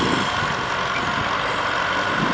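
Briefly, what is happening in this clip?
Kubota M6040SU farm tractors' diesel engines running steadily under load as they drag levelling blades through loose field soil. Irregular low buffeting comes and goes throughout and makes the loudest moments.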